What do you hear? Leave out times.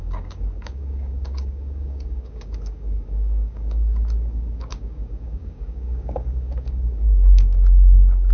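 Keys of a Sharp PC-1251 pocket computer clicking as the CLOAD command is typed.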